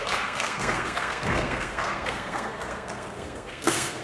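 Scattered clapping and crowd noise, with a dull thud about one and a half seconds in. Near the end comes a sharp knock: a gymnast's feet landing on the balance beam.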